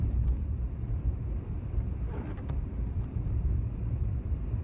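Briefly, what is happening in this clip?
Steady low rumble of a car driving on a wet road, heard from inside the cabin.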